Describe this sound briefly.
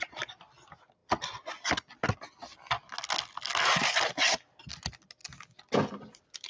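Foil trading-card packs being pulled from a cardboard Panini Mosaic hobby box and handled: a run of quick clicks and cardboard scrapes.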